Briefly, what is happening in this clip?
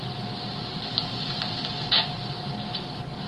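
Static hissing from the small speaker of an emergency crank radio on the AM band, with no clear station.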